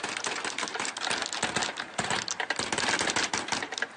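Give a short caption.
Dozens of hard balls, orange Dragon Ball replica balls among them, rolling and clattering down a marble run of metal sheeting, gutters and wooden chutes: a dense, rapid clicking.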